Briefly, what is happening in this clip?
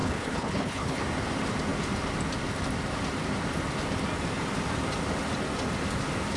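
CRS mobile flip-flow screening plant running: a steady machine drone with a low hum, and the hiss of screened fines pouring off the discharge conveyor onto the stockpile.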